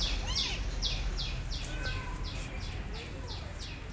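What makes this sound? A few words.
kitten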